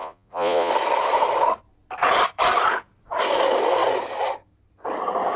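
Giraffe sound: a run of breathy, pitchless blasts, most about a second long with short gaps between them, and two shorter ones in the middle.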